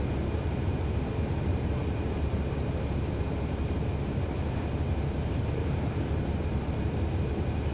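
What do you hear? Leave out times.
Cabin of a 2012 NABI 416.15 (40-SFW) transit bus, its Cummins ISL9 diesel engine running with a steady low drone.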